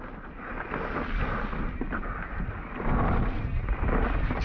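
Mountain bike riding over a wet, muddy trail: a steady noisy rumble of tyres and bike with scattered knocks and rattles from bumps, swelling louder a little past three seconds in.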